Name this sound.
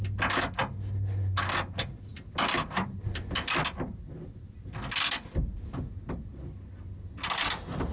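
ratchet wrench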